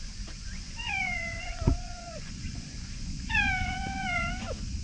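Orange tabby cat meowing twice, two long drawn-out meows each sliding down in pitch at the end. A single thump lands during the first meow.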